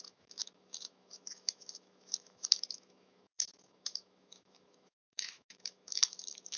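Plastic candy wrappers and small plastic pieces being handled, crinkling and clicking in irregular short crackles.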